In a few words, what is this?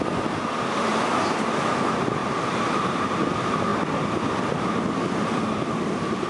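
train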